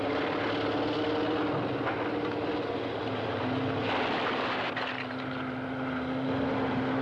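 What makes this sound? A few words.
excavator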